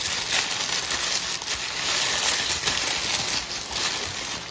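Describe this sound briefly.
Tissue paper rustling and crinkling as it is pulled out of a gift bag and unfolded by hand, with a few soft knocks.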